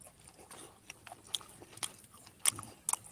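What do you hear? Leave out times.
Close-up eating sounds of a man chewing a mouthful of rice and pork belly curry eaten by hand, with many short wet clicks of the mouth.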